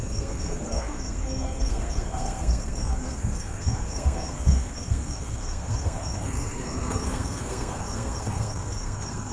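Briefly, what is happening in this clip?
Crickets trilling at night: one continuous, high, rapidly pulsed trill, faint and unbroken.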